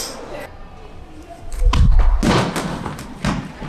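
A 4 kg throwing ball thrown hard and landing on the indoor track: a heavy low thud about two seconds in, then a sharp impact, and a second impact about a second later.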